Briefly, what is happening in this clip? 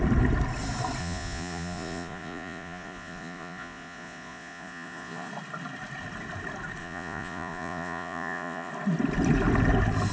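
Scuba diver breathing through a regulator underwater.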